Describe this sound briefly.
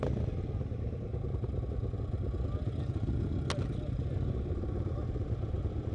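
Supermoto motorcycle engines idling close by, a loud steady low thrum.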